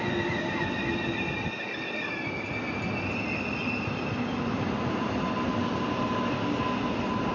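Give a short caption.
Korail electric commuter train running past on ballasted track.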